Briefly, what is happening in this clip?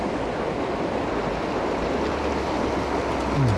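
Steady rush of river water running over rocks and riffles.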